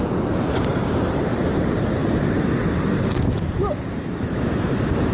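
Small waterfall pouring into a rocky mountain stream: a loud, steady rush of white water.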